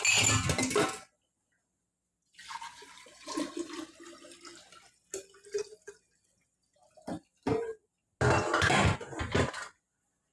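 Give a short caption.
Stainless steel pots and kitchenware handled and set down, clattering in separate short bursts.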